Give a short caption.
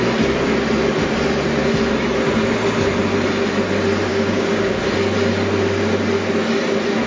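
Airbrush spraying metallic paint: an even hiss of compressed air from the airbrush over the steady hum of its compressor.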